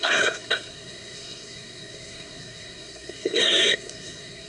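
A boy crying quietly: a short sob just after the start and a breathy, sobbing intake of breath about three and a half seconds in, with crickets chirping steadily in the background.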